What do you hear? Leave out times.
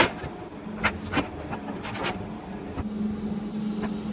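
Steel parts and tools being handled and set down on a steel welding table: scattered sharp clicks and knocks at irregular intervals, over a faint steady hum.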